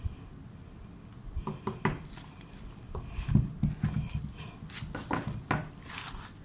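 Handling noise from cycling shoes and plastic packaging: a run of knocks and clicks against a wooden table mixed with plastic rustling and crinkling, starting about one and a half seconds in.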